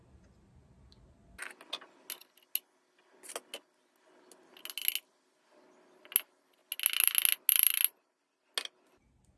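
Dry red pepper flakes poured from a large glass jar into a small glass spice jar, rattling in several short spurts with the loudest for about a second near the end, among sharp clinks of glass and lids.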